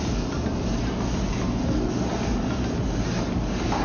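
Spatulas scraping and spreading melted chocolate across a granite slab in a steady, continuous scrape: the chocolate being tabled to cool it for tempering.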